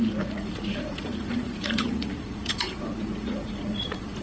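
Close-up chewing of fried chicken: wet mouth sounds with scattered crisp crackles and clicks, one sharper click a little under three seconds in.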